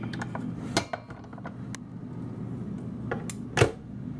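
Ambiano Belgian waffle maker's lid being shut over the batter: a few plastic knocks and clicks as it is handled, the loudest a little before four seconds in as the lid comes down on its base.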